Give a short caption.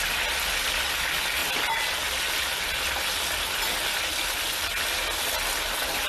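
Hot oil sizzling steadily as a whole tomato, tomatillos and onion fry in a small enamelware pan.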